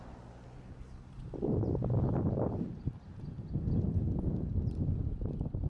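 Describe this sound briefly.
Wind buffeting an action camera's microphone on a road bicycle riding at speed: a loud, uneven rush full of rapid flutter and jolts.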